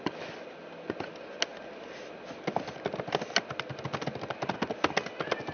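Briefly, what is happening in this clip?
Typing on a laptop keyboard.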